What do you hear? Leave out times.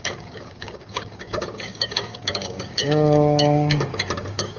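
Glass stirring rod clinking and scraping against the inside of a glass beaker, stirring potassium antimony tartrate into water to dissolve it: a run of light, irregular clicks.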